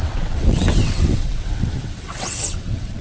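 Wind buffeting the microphone on an open boat, a steady low rumble, with a few short, high, rising-and-falling whistles over it.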